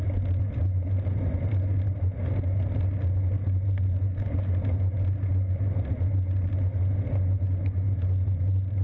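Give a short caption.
Steady loud low rumble of wind and road vibration picked up by a seat-post-mounted GoPro Hero 2 in its housing as the bicycle rides along wet pavement.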